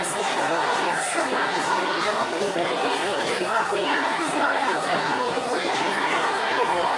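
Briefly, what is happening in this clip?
Indistinct chatter of many people talking at once in a large hall, steady throughout.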